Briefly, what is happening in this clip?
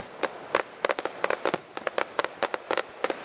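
Fireworks crackling.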